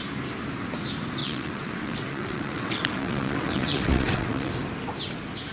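Birds chirping: scattered short, high calls that drop in pitch, over a steady low background rumble.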